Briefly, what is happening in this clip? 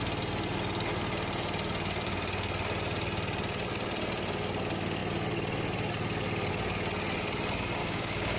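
Petrol engine of a remote-controlled tracked mower running steadily as the mower drives on its rubber tracks.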